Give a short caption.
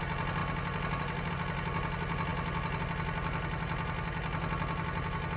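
An engine running steadily at idle, a continuous even drone that does not change.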